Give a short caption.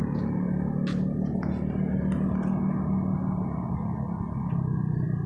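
Steady low engine hum with a few light clicks.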